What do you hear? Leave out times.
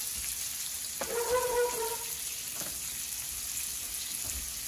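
Scallops searing in butter in a nonstick frying pan: a steady sizzle.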